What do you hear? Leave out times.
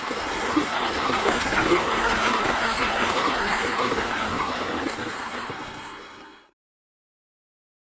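Water pouring steadily from a pool waterfall.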